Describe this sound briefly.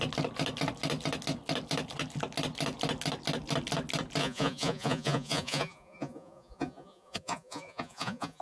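Batter being beaten in a glass mixing bowl with a spoon and a wire whisk.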